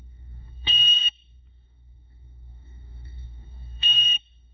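Two long blasts on a dog whistle, each under half a second, about a second in and again near the end, a steady high note: a recall signal calling the bird dog in.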